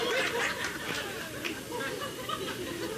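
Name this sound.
crowd laughter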